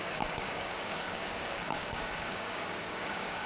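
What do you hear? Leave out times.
A metal spoon knocking against a stainless-steel pot.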